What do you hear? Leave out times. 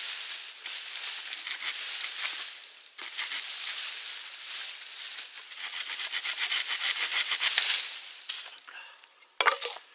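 Fiskars folding hand saw cutting through a dead birch log in rapid back-and-forth strokes, with a few short pauses between runs of sawing.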